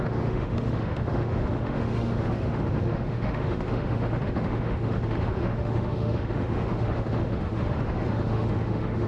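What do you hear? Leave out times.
Kawasaki Ninja 250's carburetted parallel-twin engine running at a steady pace while riding, with wind rushing over the handlebar-mounted microphone.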